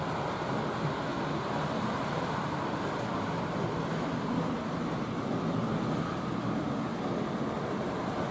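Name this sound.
model accessory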